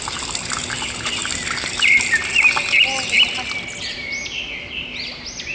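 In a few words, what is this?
bird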